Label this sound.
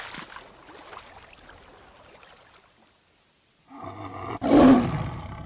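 lion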